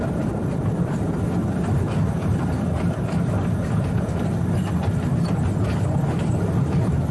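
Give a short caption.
Steady low drone of the 2-foot-gauge electric railway vehicle No. 119 rolling along the track under power, with faint scattered clicks from the wheels on the rails.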